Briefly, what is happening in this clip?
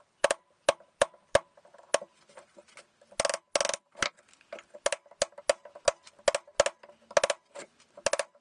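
Wood chisel struck over and over, chopping a hexagonal recess into plywood for a nut.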